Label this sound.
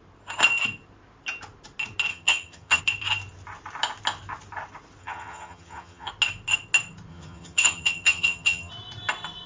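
mortar and pestle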